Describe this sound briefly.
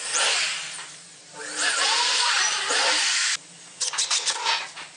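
Woodworking sounds on pine frames: three long bursts of rubbing or sawing on wood.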